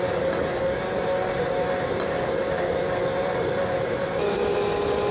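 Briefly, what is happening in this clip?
Electric hand mixer running steadily, its beaters churning a butter, sugar and egg cookie batter at a low speed so the egg is mixed in rather than whipped.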